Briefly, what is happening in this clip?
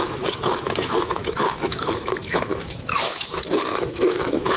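Close-miked eating: continuous chewing and crunching of food.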